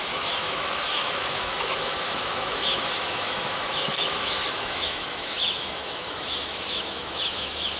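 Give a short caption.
Small birds chirping repeatedly in short clusters over steady outdoor background noise.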